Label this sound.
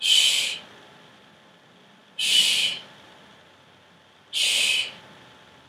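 exhalation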